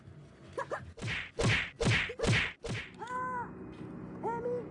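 Mock-fight strikes: four fast swishing whacks about 0.4 s apart, the kind of punch sound used in martial-arts fight scenes, followed by two short held tones.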